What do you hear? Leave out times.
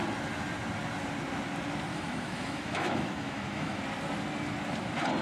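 Steady engine noise of heavy machinery and vehicles running, including an asphalt paver and dump trucks.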